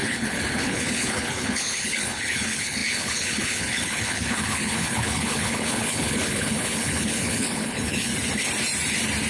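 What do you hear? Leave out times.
A heavy freight train of open-top gondola wagons rolling past close by: steady noise of many steel wheels running over the rails.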